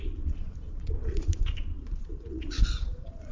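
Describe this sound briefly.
Birds at a feeder: common grackles give harsh, squeaky calls several times, mixed with low cooing and low bumps.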